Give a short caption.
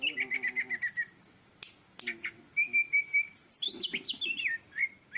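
Cucak ijo (green leafbird) singing loudly in a cage: fast runs of repeated chirps and whistled notes that often drop in pitch, in bursts with short pauses between phrases.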